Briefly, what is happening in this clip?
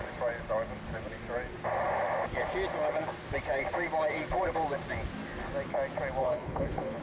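Amateur FM satellite downlink (AO91) heard through a receiver's speaker: thin, band-limited voices of distant operators exchanging call signs and reports, too weak and distorted to follow. Several times the voices give way to patches of FM hiss, as signals fade or stations double up.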